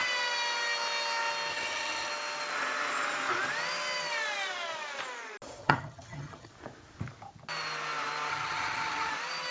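Lamello Zeta P2 slot cutter and its dust extractor running, the motor's pitch dipping briefly as it plunges into the wood to cut slots. About halfway through the pitch slides down and the motor stops, followed by a couple of seconds of knocks, one of them sharp, from the wood being handled. Then the running resumes with another small dip under load.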